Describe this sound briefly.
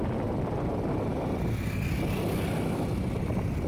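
Steady rush of wind and road noise from a moving vehicle, with wind buffeting the microphone.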